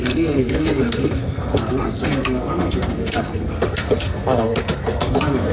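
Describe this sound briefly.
A large knife scraping scales off a red snapper and striking the wooden chopping block: a quick, irregular string of sharp scrapes and clicks.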